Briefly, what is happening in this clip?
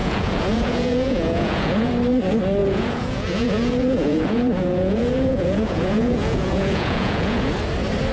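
Dirt bike engine heard up close from on the bike, revving up and down again and again as the throttle is worked through corners and jumps.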